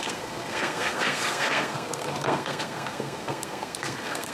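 Hands handling a laptop battery inside an open MacBook Air: faint rustling and a few light taps, with one sharper click about two and a half seconds in.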